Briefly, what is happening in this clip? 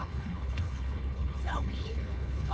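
A woman talking over the steady low rumble of a motor yacht under way, its engines and wake running underneath the whole time.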